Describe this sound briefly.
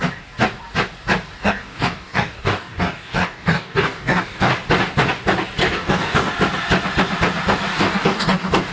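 Steam locomotive hauling a goods train past.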